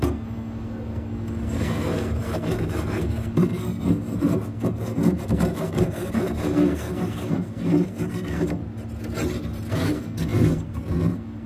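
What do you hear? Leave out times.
Thick freezer frost being scraped off the freezer wall.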